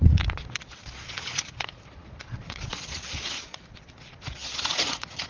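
Freezer paper being peeled off a cotton T-shirt by hand, a papery crackling and tearing in uneven spurts with short pauses.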